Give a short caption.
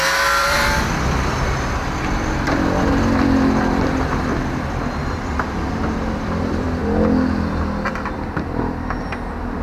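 Small handheld angle grinder whining at full speed.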